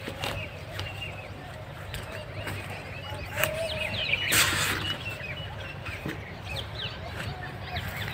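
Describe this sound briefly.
Small birds chirping, faint.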